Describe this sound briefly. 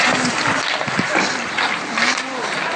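Ice hockey play.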